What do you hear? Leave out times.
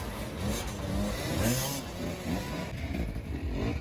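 Several dirt-bike engines revving, their pitch repeatedly rising and falling as the throttles are worked, with a few short knocks among them.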